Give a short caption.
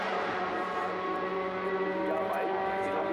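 DTM race cars' V8 engines going by at racing speed, one after another, the pitch falling as each car passes, with steadier engine notes held between the passes.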